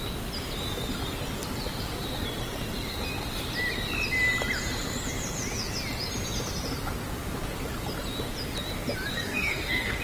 Freidrichsbrunnen - Morgenstimmung am Bachlauf
Leises Murmeln des Baches, Vogelstimmen